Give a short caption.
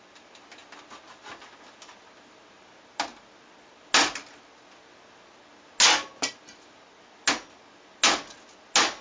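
Claw hammer striking a junk stereo again and again: about thirty single sharp blows, some in quick runs.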